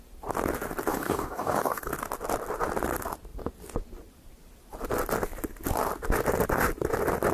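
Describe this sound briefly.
Fingertips rubbing and scratching directly on a Zoom H6 recorder's XY microphone capsule, giving a close, crackly handling noise of many small scrapes and clicks that stands in for an ear massage.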